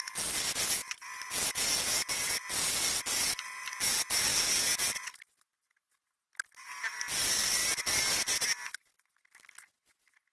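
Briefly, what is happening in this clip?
Lathe turning tool cutting a spinning hybrid blank of cherry burl and epoxy resin: a steady scraping noise that cuts off abruptly several times.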